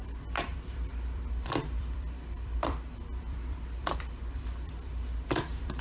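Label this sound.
slime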